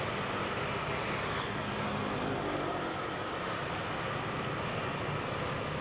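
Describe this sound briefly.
Continuous road traffic noise from passing motor vehicles.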